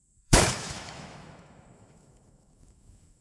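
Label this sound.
revolver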